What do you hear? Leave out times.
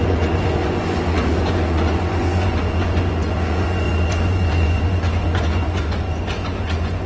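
Freight train rolling past: a steady low diesel rumble from its locomotives, with a thin high wheel whine and wheels clicking over rail joints.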